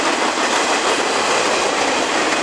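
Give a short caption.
Freight train boxcars and tank cars rolling past at steady speed: a continuous rumble and rattle of the cars with the clickety-clack of steel wheels over the rail joints.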